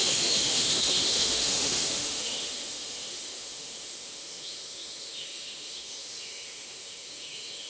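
Soft outdoor ambience: a steady hiss with faint bird chirps, the hiss dropping lower about two and a half seconds in.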